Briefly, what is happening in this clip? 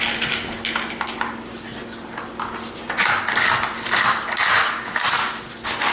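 Hard plastic dog treat-puzzle toys clattering on a hardwood floor as two bull terriers nose and paw at the lids and sliding pieces: irregular clicks, knocks and rattles throughout.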